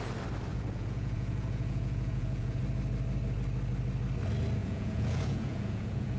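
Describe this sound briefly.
The 1970 Chevelle SS 454's big-block V8 running on the road, heard from inside the open cabin with wind noise.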